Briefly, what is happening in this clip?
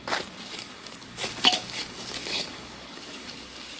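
A few short crackles and rustles.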